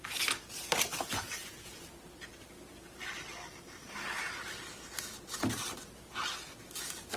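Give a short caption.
Paper and card being handled on a cutting mat: scattered short scrapes and taps.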